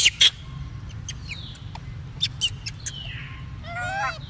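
High-pitched animal calls: a quick run of four sharp squeaks at the start, three more about two and a half seconds in, then a longer wavering squeal with a trembling pitch, with a few falling whistles in between.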